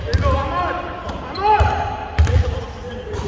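Basketballs bouncing on a hardwood court: irregular dull thumps as players dribble, with players' voices in a large echoing hall.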